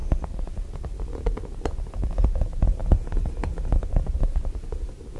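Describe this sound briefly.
Soft spiky rubber puffer ball squeezed and rubbed right against a microphone.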